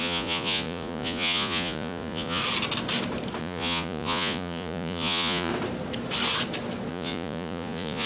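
Vegetable peeler scraping strips of peel off a raw green banana: a series of short rasping strokes, about one a second, uneven in spacing and strength.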